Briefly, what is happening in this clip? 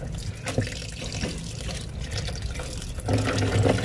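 Water sloshing and splashing as tie-dyed shirts are rinsed by hand in a plastic basin, the wet fabric squeezed and rubbed in the water.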